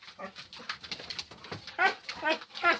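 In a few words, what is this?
dog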